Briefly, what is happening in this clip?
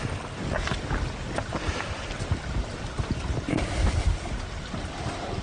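Footsteps on a rough path of loose slate stones.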